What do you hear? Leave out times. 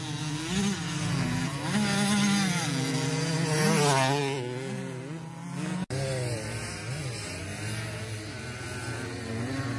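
Several 50cc two-stroke racing motorcycles running hard, their high-pitched engine notes rising and falling as the riders rev, shift and pass.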